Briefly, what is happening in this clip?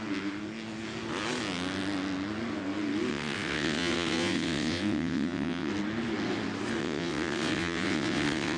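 Motocross bike engines revving, their pitch rising and falling repeatedly with the throttle.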